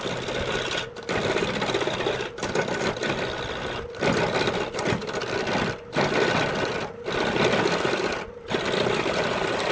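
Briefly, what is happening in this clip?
Turning tool cutting a glued-up block blank spinning on a wood lathe.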